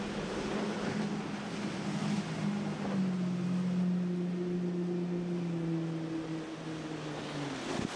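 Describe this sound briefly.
Steady rush of surf and wind noise on the microphone.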